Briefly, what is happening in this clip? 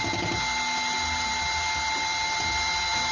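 Electric power drill running.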